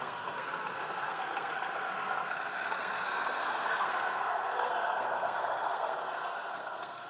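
Model Class 50 diesel locomotive's DCC sound, a Howes Class 50 sound file on a Loksound 4 decoder, playing a diesel engine running through an EM1 and megabass speaker. It grows louder as the locomotive passes close by, about three and a half seconds in, then fades as the wagons follow.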